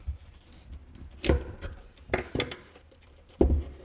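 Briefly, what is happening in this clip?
A hinged shoe last being worked out of a leather shoe: a handful of separate knocks and thumps as it is pried and pulled free.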